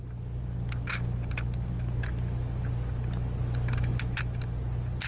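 Plastic LEGO pieces clicking and knocking as they are handled and pressed into place, a scattering of short sharp clicks with the sharpest about five seconds in. A steady low hum runs underneath.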